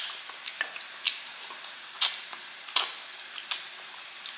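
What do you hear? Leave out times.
Close-miked eating sounds of braised pig feet eaten by hand.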